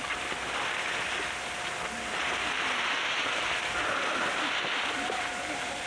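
Tall dry grass rustling and swishing as bicycles are pushed through it, swelling louder twice in the middle, over a faint steady tone.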